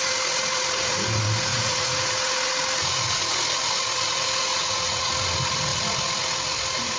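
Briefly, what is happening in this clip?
Electric drill motor running steadily, spinning a homemade fishing float while sandpaper is held against it: a constant whine over a hiss of sanding.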